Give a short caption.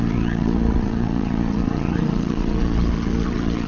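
Street ambience: a steady low rumble of traffic.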